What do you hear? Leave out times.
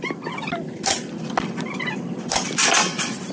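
Pneumatic nail gun firing brads into pine boards.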